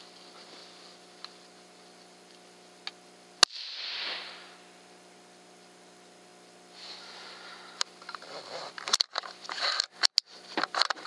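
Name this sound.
rifle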